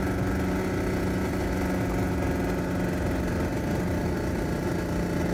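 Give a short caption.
Kawasaki Ninja RR 150's two-stroke single-cylinder engine running steadily under way, heard from the rider's seat.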